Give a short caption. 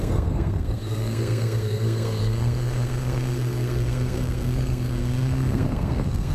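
TBS Discovery Pro quadcopter's electric motors and propellers in flight, heard from the camera on board: a steady buzzing hum whose pitch rises and falls as the throttle changes, with a faint high whine above it.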